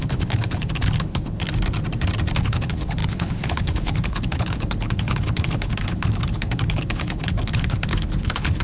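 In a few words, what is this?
computer keyboard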